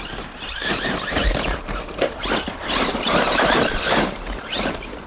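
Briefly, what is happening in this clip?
1/10 brushless RC monster truck driving hard on loose, dry ploughed soil, its tyres spinning and churning up dirt as it tries for a donut.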